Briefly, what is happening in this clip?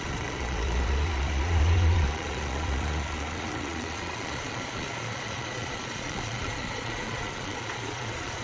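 Jack E4S four-thread overlock machine running steadily while sewing a fabric edge.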